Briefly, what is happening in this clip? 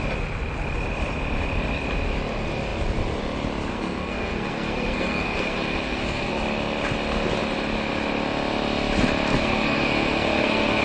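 Street traffic and road noise heard from a moving bicycle.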